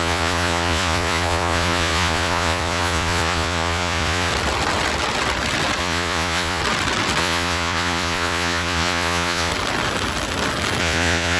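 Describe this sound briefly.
Steady rush of wind over the microphone mixed with the single-cylinder engine of a Bajaj Pulsar RS200 riding at highway speed.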